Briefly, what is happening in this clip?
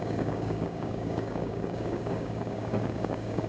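BMW R 1200 GS boxer-twin engine running on the move, heard from a bike-mounted camera, with some wind noise. The engine note holds steady.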